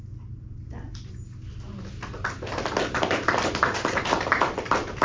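A small audience clapping, starting about two seconds in and growing louder, over a steady low room hum.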